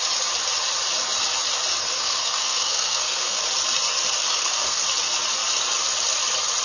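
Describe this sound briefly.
A steady stream of water pouring into a plastic colander basket and splashing on its perforated bottom, an even, unbroken splashing that does not change.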